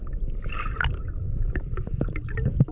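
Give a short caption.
Muffled underwater sound of a scuba diver swimming near the river bottom.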